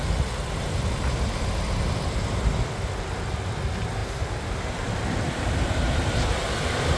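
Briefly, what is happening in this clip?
Steady outdoor traffic rumble, strongest in the low end.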